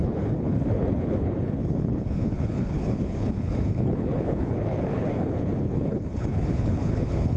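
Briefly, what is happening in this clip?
Air Création Pixel weight-shift microlight trike in flight: a steady rush of wind on the microphone over the drone of its pusher engine and propeller.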